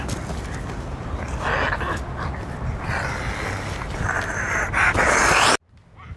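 A person's heavy, noisy breathing in repeated breaths, with a much louder hissing burst about four and a half seconds in that cuts off abruptly into near silence.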